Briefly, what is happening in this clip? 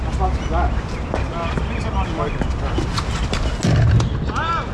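A cricket ball hitting the bat in a practice net.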